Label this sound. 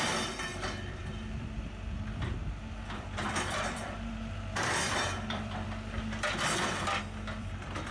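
excavator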